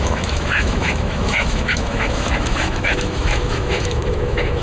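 Small cairn terrier making short high-pitched whimpering sounds while playing with a ball, repeating every half second or so and thinning out near the end.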